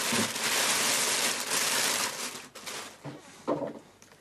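Plastic packaging crinkling as it is handled, stopping about two and a half seconds in, followed by a few soft knocks.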